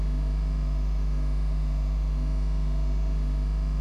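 Steady electrical mains hum from the sound system, a low drone with a stack of buzzy overtones that holds at one level throughout, with no voices over it.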